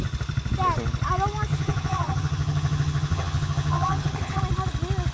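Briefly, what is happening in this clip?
Small single-cylinder pit-style dirt bike engine idling steadily with a rapid, even low pulse.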